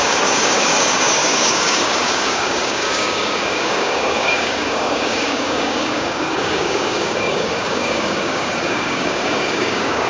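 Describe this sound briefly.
Twin jet engines of an Airbus A320-family airliner at takeoff power on the takeoff roll: a loud, steady rush with high whining fan tones. The pitch falls as the jet passes and the sound eases slightly as it draws away down the runway.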